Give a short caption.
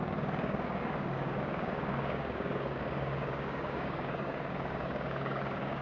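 Eurocopter AS350-type light helicopter flying low past.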